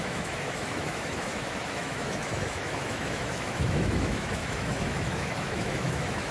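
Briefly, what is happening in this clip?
Steady heavy rain with low rolls of thunder rumbling on and off, swelling several times.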